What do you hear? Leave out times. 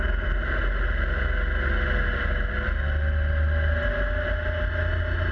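Yamaha YXZ1000R SS side-by-side's three-cylinder engine running hard on a dirt trail, heard from inside the cab, its revs falling and rising several times. A heavy low rumble runs underneath.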